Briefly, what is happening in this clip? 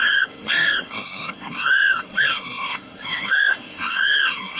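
Newborn Chihuahua puppies, one week old, whimpering and squealing in a quick run of short high-pitched cries.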